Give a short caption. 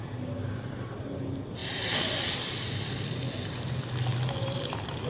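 Hot milky tea poured from a steel saucepan through a mesh tea strainer into a mug.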